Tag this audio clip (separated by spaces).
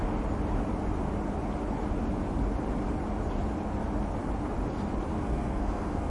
Berlin bridge rail rail-road rail-way railway rumble rumbling S-Bahn train trains vibrations